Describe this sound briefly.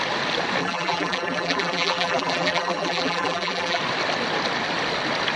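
River water running, a steady even rush of flowing water.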